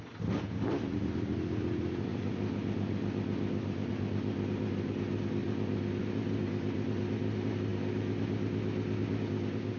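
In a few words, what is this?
race car engine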